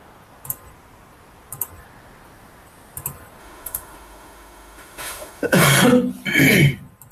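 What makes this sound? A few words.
mouse click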